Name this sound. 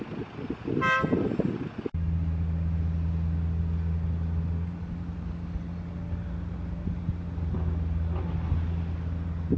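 bus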